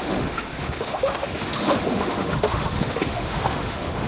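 Small waves lapping and splashing against shore rocks, a faint, irregular patter over a light rush of wind.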